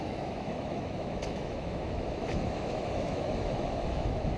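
Steady rush of ocean surf washing up the beach, mixed with wind rumble on the microphone.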